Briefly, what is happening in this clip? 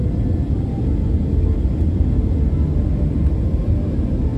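Steady cabin noise inside an Airbus A321-211 jetliner on descent: its CFM56 turbofan engines and the airflow make a deep, even rumble.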